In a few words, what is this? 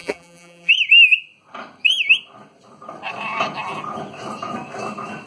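parrot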